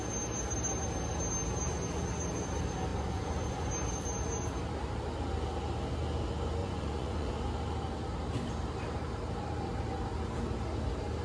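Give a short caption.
Steady din of metalworking machinery running in a hand-tool factory.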